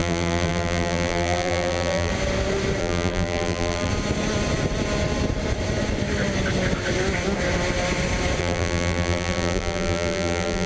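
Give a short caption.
Go-kart engine heard from an onboard camera mounted on the kart, revving through corners.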